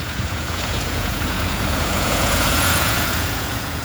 Sound effects > Vehicles
Bus sound in Tampere Hervanta Finland
bus, transportation, vehicle